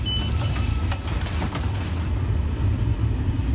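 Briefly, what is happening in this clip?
Train moving through a railway station with a steady low rumble.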